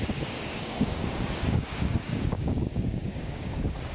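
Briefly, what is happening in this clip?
Surf washing onto a sandy beach, with wind buffeting the microphone throughout.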